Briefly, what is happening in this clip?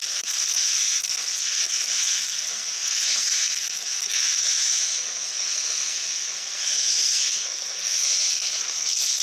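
LMS Princess Coronation class Pacific steam locomotive 46233 starting away slowly, its cylinder drain cocks blowing steam in a loud hiss that swells and fades with each beat of the wheels, with crackling chuffs.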